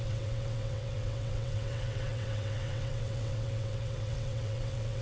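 Steady low electrical hum with a thin higher tone and background hiss, as from a microphone or recording line picking up mains hum.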